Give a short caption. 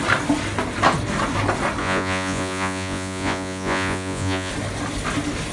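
Metal scoop digging soaked seed out of a plastic tub and tipping it into a growing tray: a wet, hissing rustle of grain.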